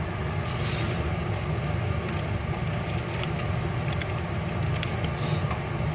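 Steady low rumble of background noise, with a few faint short clicks scattered through it.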